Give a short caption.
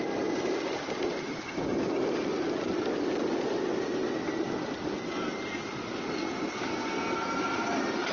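Streetcar running on its rails, with faint thin squealing tones from the wheels.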